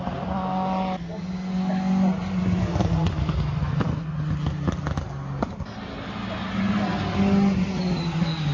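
Rally cars going past one after another at speed, engines revving up and down through gear changes, loudest about two and a half seconds in and again about seven and a half seconds in.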